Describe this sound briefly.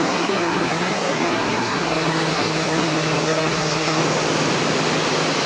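Ocean surf washing onto the beach, a steady rushing that swells gently a couple of times.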